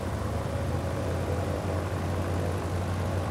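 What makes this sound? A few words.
airboat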